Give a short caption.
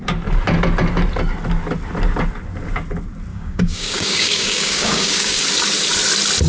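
A run of clicks and knocks from handling and moving about.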